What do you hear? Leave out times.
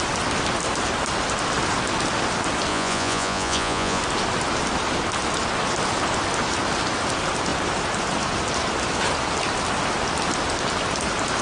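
Steady rain falling, with scattered sharper drops picked out over the even patter.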